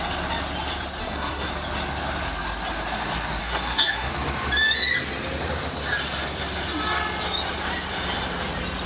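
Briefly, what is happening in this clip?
Shantui SD22 crawler bulldozer working: its steel tracks squeal and clank over a diesel engine running under load as the blade pushes into a pile of soil and rock.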